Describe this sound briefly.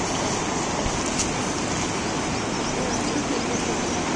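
Steady rushing of flowing river water, an even noise with no distinct events.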